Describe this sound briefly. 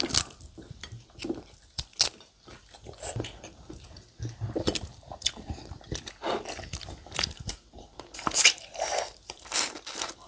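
People eating barbecue buffalo wings and seafood-boil shrimp close to the microphone: irregular biting, chewing and crunching noises with no steady rhythm.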